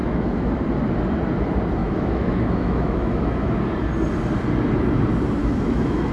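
An R62A subway train approaching through the tunnel toward the station: a steady low rumble with no clear strokes or tones.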